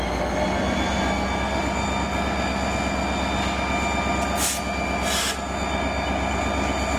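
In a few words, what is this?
diesel locomotive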